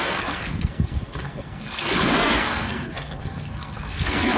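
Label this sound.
waves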